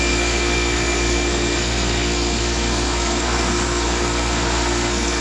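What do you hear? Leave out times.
Sandblasting gun in a blast cabinet blowing abrasive against an aluminium alloy wheel to strip its paint.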